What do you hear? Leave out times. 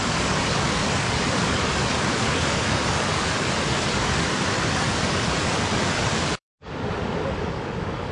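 Tiered waterfall cascades rushing: a steady, dense hiss of falling water.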